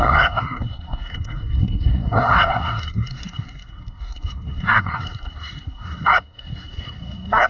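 Canada goose honks: five loud calls spaced a second or two apart, the first two drawn out and wavering, the last three short and sharp.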